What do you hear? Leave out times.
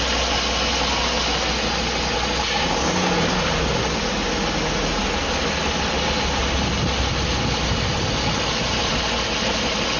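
Ford 6.8-litre V10 engine running at warm idle under a light load.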